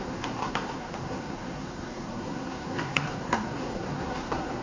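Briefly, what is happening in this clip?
Typing on a computer keyboard.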